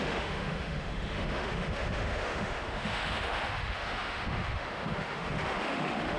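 Waves washing up on a beach, the hiss of the water swelling and fading about every three seconds, with wind buffeting the microphone.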